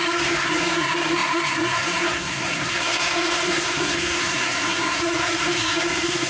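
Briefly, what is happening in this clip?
Small FPV quadcopter's brushless motors and propellers whining steadily in a hover, the pitch wavering slightly as the throttle holds it in the air.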